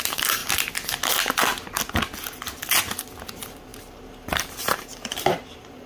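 Baseball card pack wrapper being torn open and crinkled for about two seconds, followed by a few soft rustles and taps as the cards are pulled out and handled.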